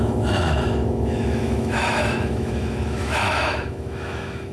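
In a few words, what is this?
breathing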